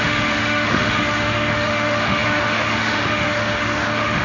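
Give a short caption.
Hidromek MG 330 motor grader's diesel engine running steadily under load as the grader moves slowly over loose soil, a constant low hum.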